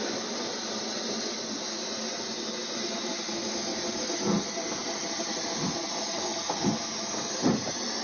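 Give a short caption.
Steam locomotive moving slowly past close by.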